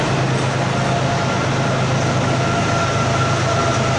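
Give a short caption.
Double-stack intermodal freight cars rolling past, a steady rumble of steel wheels on rail.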